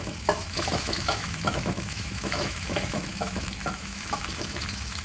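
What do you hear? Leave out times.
Chopped chillies, shallots and garlic sizzling in oil in a metal wok, with a steady hiss. A slotted metal spatula scrapes and clinks against the pan in many short strokes as the food is stir-fried.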